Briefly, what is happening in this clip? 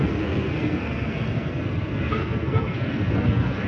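Street traffic noise with vehicle engines running, including a motorcycle-sidecar tricycle passing close by.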